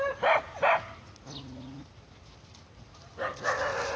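Dog barking, three short barks in the first second, then a rougher, denser sound for about the last second.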